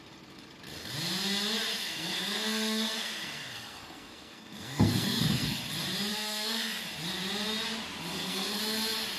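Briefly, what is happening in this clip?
Chainsaw revved again and again while cutting up tree branches, each burst of throttle rising and falling in pitch, often two in quick succession.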